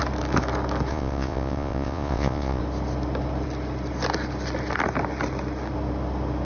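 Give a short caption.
Steady low hum in the room.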